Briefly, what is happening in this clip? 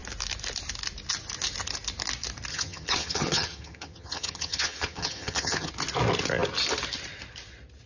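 Foil wrapper of a hockey card pack being torn open and crinkled by hand.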